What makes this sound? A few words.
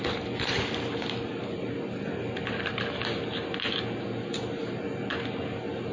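cassette hub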